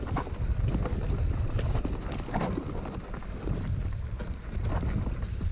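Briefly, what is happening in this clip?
Wind rumbling on the microphone as a mountain bike rolls down a rough dirt trail, with tyres crunching on gravel and frequent irregular clicks and rattles from the bike over bumps.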